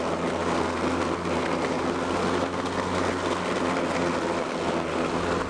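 EGO Power+ LM2130 56-volt cordless electric lawn mower running while pushed through a thick layer of dry fallen leaves, mulching them: a steady low hum from the motor and spinning blade under a constant hiss of shredding leaves.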